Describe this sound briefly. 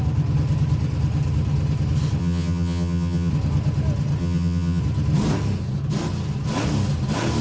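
A drag car's engine idling loudly with a lumpy, steady low note.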